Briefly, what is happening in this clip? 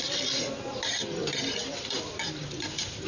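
A spoon stirring and scraping against a bowl as ingredients are mixed.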